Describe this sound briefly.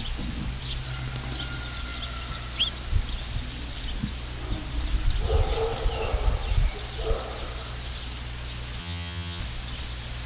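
Outdoor ambience: a steady low hum with scattered high bird chirps, two sharp rising chirps standing out.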